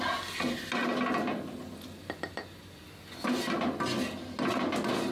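A spatula stirring and scraping chopped garlic around a non-stick wok in oil, in four strokes of about a second each, with a light sizzle. A few small taps come near the middle.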